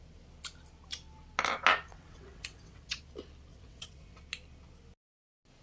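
Chopsticks and ceramic bowls clinking and tapping in a string of short sharp knocks, the loudest a quick cluster about two seconds in. The sound drops out briefly near the end.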